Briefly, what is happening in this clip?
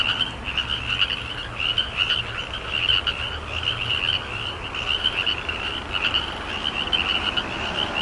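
A dense chorus of many small animals calling: a fast, high-pitched pulsing trill that never stops, over a low steady rumble.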